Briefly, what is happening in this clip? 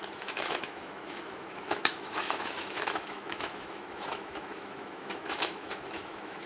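Paper warranty card and product-information leaflets being handled and shuffled by hand.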